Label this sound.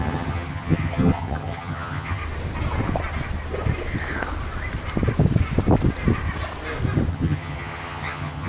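wooden plank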